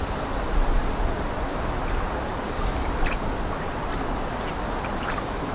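Shallow stream flowing over stones, a steady babbling rush, with a few small splashes as a hand dips into the water.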